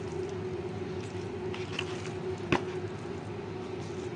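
Hands kneading soft dough in a plastic bowl: faint squishing, and one sharp knock about two and a half seconds in, over a steady low hum.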